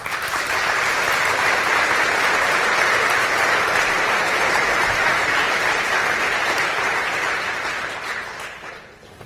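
Audience applauding, rising quickly at the start, holding steady, then dying away about eight and a half seconds in.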